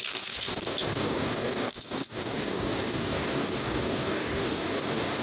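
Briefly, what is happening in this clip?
Cooking in a pan on a camp burner.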